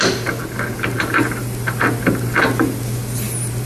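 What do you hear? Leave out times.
Parts of a Zummo Z14 citrus juicer being handled and fitted back together by hand.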